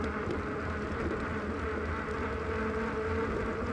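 Wind rush and road noise on a bicycle-mounted camera while riding, a steady low rumble with a thin whine that rises slightly in pitch.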